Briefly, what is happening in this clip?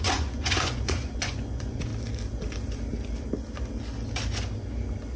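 Spatula scraping and tapping against a stainless steel mixing bowl as thick cake batter is scraped out into a parchment-lined pan: scattered sharp knocks and soft scrapes over a low steady hum.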